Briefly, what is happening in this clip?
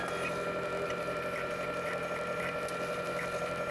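Prusa XL 3D printer running its tool offset calibration.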